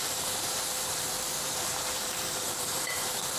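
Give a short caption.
Floured squid rings frying in hot oil, a steady sizzle.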